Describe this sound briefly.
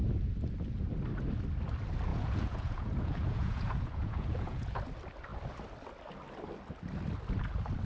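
Wind buffeting an action-camera microphone in a steady low rumble, over water lapping and splashing around a kayak.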